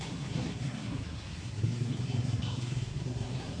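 A motor vehicle engine running close by on a wet street, growing louder about two seconds in and easing off near the end.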